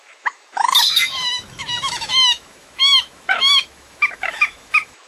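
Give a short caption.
Moorhen calling: many short, sharp clucking notes in irregular runs.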